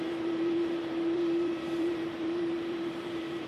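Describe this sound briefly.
Airbus A330-202 twin-engine jet airliner landing: steady jet engine noise with a constant low hum.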